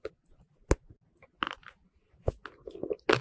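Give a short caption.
Close-miked crunching and chewing of a coated ice cream bar: crisp cracks of the hard coating and wet mouth sounds come in clusters.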